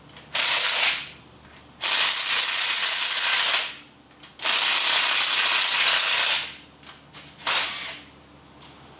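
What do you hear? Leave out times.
Power ratchet running in short bursts, about a dozen on-off runs of varying length with pauses between, as the rocker arm nuts of an engine's cylinder head are spun loose.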